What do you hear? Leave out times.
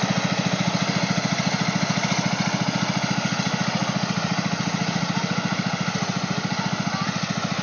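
Ferrari-branded ride-on lawn tractor's engine running steadily, an even fast pulse, as the tractor drives across grass.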